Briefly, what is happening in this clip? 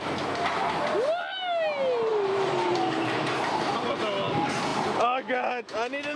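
Riders on a spinning roller coaster yelling and shrieking.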